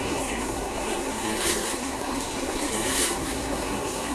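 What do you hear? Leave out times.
Steady low background noise, with four faint scraping strokes of a kitchen blade paring or cutting food.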